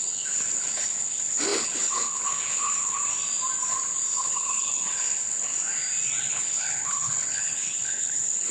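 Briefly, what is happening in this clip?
Tropical forest ambience: a steady, high-pitched insect drone, with bursts of short, repeated bird chirps calling over it.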